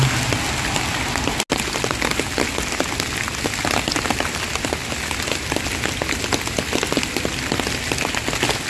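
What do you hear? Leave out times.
Heavy rain falling steadily, with many individual drops ticking sharply through the constant hiss.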